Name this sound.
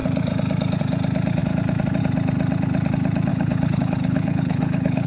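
moped engine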